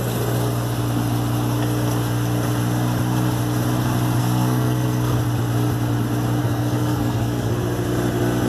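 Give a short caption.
Side-by-side UTV engine running as it is driven, a steady drone whose pitch dips and rises again a few times as the throttle eases and opens, heard from inside the cab.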